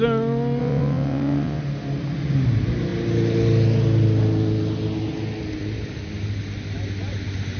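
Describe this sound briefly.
Road vehicles driving past on a town street, their engine note swelling and fading as they pass.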